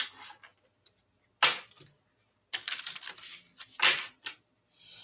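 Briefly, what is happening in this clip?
Oracle cards being shuffled and handled: a run of crisp clicks and slaps.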